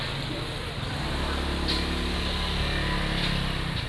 Juguang Rd., Jincheng Township - Walking in the Street
Walking in the Street, Traffic Sound